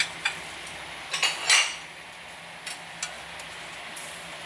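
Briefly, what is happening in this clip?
Egg sizzling in a rectangular tamagoyaki omelette pan over a gas flame, with runs of quick sharp taps and scrapes of cooking chopsticks against the pan as the omelette is worked.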